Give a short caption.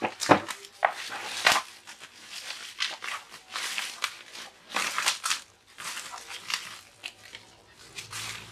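Plastic wrapping and bubble wrap crinkling and being torn open by hand, in many irregular bursts.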